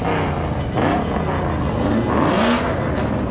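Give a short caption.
Car engines revving, their pitch rising and falling several times over a steady low rumble of idling and slow-moving traffic.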